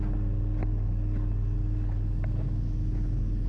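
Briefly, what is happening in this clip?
Semi truck's engine at raised idle running the vac trailer's vacuum pump: a steady, loud low drone with a constant hum, with a few light clicks over it.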